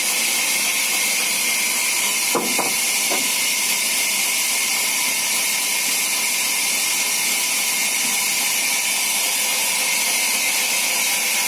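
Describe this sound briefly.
Vertical band saw running and cutting through a log, a steady high hiss with no letup.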